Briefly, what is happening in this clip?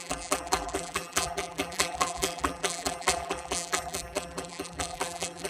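Hammer tapping a headset bearing race into an aluminium mountain bike frame's head tube.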